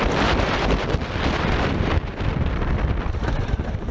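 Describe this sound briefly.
Wind buffeting the microphone over the steady rumble and rattle of a wooden roller coaster train running fast along its track.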